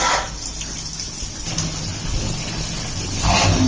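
Marinated chicken sliding from a metal bowl into hot oil in a kadai, the oil sizzling steadily with two louder bursts, one right at the start and one about three and a half seconds in, as pieces drop in.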